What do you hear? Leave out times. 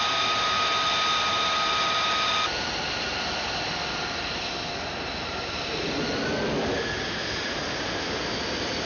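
F-35B Lightning II's F135 turbofan engine running on the ground: a steady jet whine made of several high tones over a rushing roar. It jumps abruptly in level and tone a few times.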